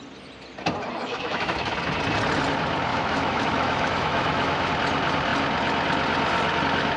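An old SAME tractor's diesel engine starts about half a second in, then runs on steadily.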